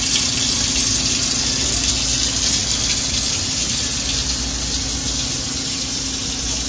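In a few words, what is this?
water tap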